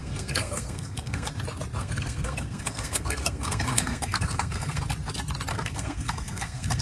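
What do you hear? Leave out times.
Golden snub-nosed monkey eating grapes close up: irregular wet clicks and smacks of chewing, over a steady low rumble.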